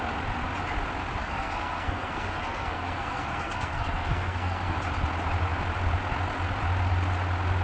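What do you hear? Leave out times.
Steady background rumble and hiss with a low hum.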